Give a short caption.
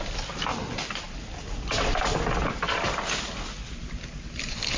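Dry leaves and twigs rustling and crackling as they are handled or stepped on.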